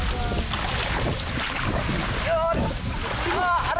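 Wind rumbling on the microphone over water sloshing and splashing around a person wading and groping by hand in muddy river water. A voice calls out briefly twice in the second half.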